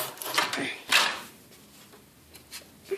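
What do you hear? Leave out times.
Clattering and knocking of gear being handled while walking across a concrete garage floor.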